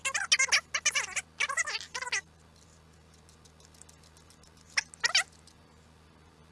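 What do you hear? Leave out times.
A 3D-printed plastic part squeaking against a metal bolt as it is twisted on by hand.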